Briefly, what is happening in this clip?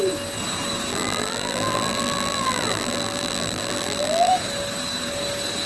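Cordless stick vacuum cleaner running as it is pushed over a hard floor.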